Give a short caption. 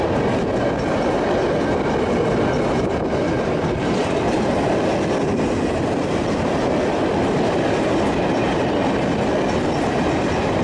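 Freight train of steel hopper wagons rolling past at close range: a steady, continuous rumble of wheels on the rails.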